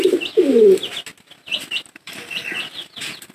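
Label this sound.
pigeon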